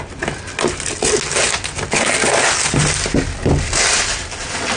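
Clear plastic shrink wrap crinkling and tearing as it is peeled off a cardboard box. Several sharp knocks come about three to four seconds in.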